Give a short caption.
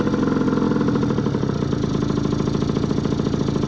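A 50cc two-stroke motorbike engine running at a deliberately high idle.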